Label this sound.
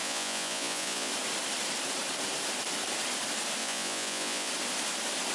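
rain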